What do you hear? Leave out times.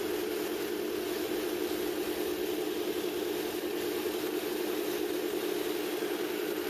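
1/16-scale RC model tanks driving: a steady, even whirring hum from their electric drive motors and gearboxes, with the noise of the tracks rolling over gravel.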